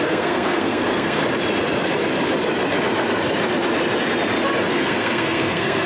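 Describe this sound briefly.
Loaded coal hopper cars of a Norfolk Southern freight train rolling past, their steel wheels running on the rails in a loud, steady rumble.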